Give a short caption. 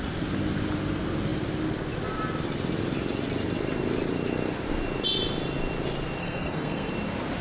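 Road traffic passing close by, with engines and tyres swelling and fading as cars and a bus go past.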